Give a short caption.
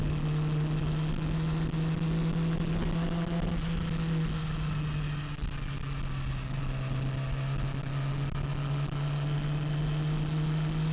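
Yamaha YZF-R6 inline-four engine running steadily under way, heard loud from a mount on the bike, with air noise rushing past.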